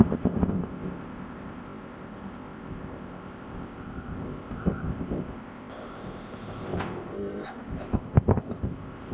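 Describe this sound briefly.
Heavy machinery engine running steadily with a constant low hum, with scattered metallic knocks and clanks and wind noise on the microphone.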